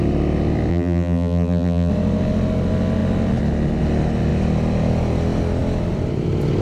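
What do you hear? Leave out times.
Motorcycle engine heard from the rider's seat while riding, its pitch repeatedly rising and falling as the bike accelerates and eases off, over a steady low rush of wind and road noise.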